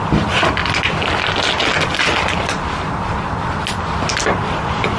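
Bag of home-dehydrated food being handled, crinkling and rustling in irregular bursts with a few sharp clicks.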